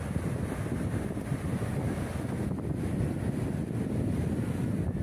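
Rough storm surf washing and foaming up a sandy beach, with wind noise on the microphone throughout.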